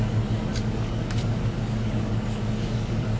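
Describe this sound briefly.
Steady low drone of a car idling, heard from inside the cabin, with faint scattered clicks and crinkles from fingers working at food in a foil tray.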